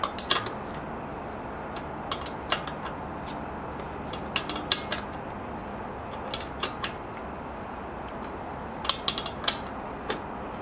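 Light metallic clicks and clinks in short, scattered groups as a hand tool works the bolt on the aircon condenser's refrigerant pipe fitting.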